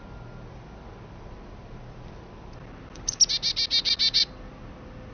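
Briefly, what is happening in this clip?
Chickadee calling.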